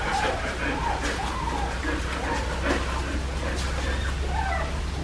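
Australian Shepherd puppies about two and a half weeks old whimpering and squeaking, many short cries that rise and fall in pitch, with a faint rustle of wood shavings as they crawl about.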